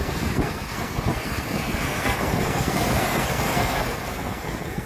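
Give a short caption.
Ocean surf breaking and washing up a sandy beach, with wind buffeting the microphone.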